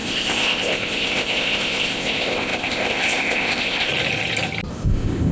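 Water from a garden hose pouring into a plastic drum that is partly full, a steady splashing hiss. It cuts off abruptly about four and a half seconds in, and a short bump follows.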